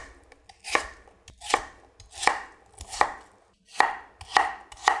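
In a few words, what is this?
knife chopping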